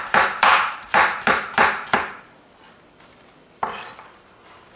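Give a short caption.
Kitchen knife chopping vegetables on a wooden cutting board, sharp strikes coming in runs of quick strokes with short pauses between.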